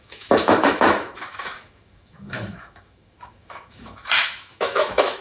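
Plastic robot-vacuum dustbin being opened, handled and tapped while dust and debris are shaken out onto a wooden floor: short bouts of clatter and rustling, loudest about half a second in and again near the end.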